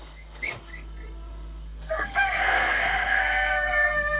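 A rooster crowing: a long, loud call that starts about one and a half seconds in, after a stretch of faint, quick, repeated chirps.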